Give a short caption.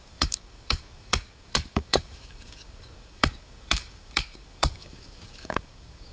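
Broad-bladed hatchet chopping into a wooden stick held upright on a stump, cutting it to a sharp point.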